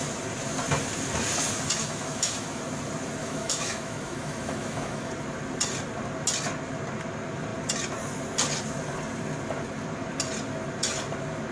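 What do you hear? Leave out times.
Metal spatula scraping and clinking against a metal wok while tomato and scrambled egg are stir-fried.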